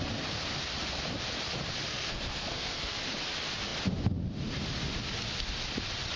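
Heavy thunderstorm rain hissing steadily, with a low rumble of thunder underneath. About four seconds in, a brief low thump.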